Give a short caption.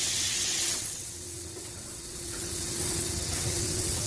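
Tyre-changing machine work: a steady hiss and low hum throughout, with scattered metallic clicks and knocks as a steel wheel and tyre are handled on the machine.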